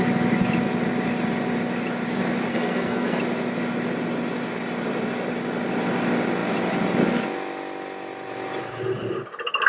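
A small engine running steadily, driving the fan contraption, then dying away about seven and a half seconds in. A short loud burst of sound comes near the end.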